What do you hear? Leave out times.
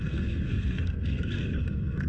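Wind buffeting the microphone of a camera moving along the road, a loud, steady low rumble, with frequent small clicks and rattles from the ride over rough pavement.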